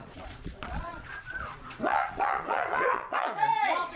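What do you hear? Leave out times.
Dogs barking, mixed with people's voices.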